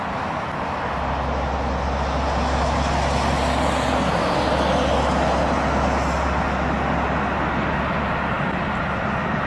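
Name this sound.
steam locomotive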